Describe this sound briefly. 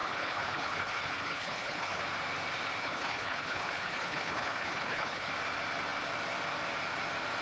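Steady, loud running of factory machinery: a continuous mechanical din with a faint high whine on top, unchanging throughout.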